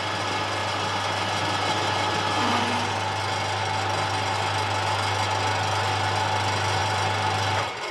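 Metal lathe turning steel at a 2 mm depth of cut: steady motor hum with the noise of the cut. It stops abruptly about seven and a half seconds in, followed by a single click.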